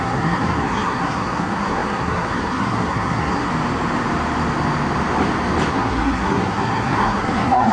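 Class 175 Coradia diesel multiple unit running slowly into the platform, its underfloor diesel engines rumbling steadily. A brief, thin, steady whine comes in near the end.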